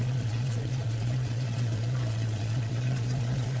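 Aquarium water circulation: a steady trickle of moving water over a low, steady pump hum.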